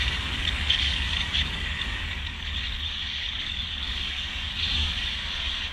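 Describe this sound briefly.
Wind rushing over the microphone in speedflying flight.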